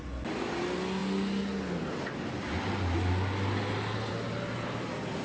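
A fire engine drives past on a wet road, its engine running under a loud hiss of tyres on wet asphalt, the engine note shifting in pitch as it passes. The sound starts suddenly about half a second in and cuts off abruptly near the end.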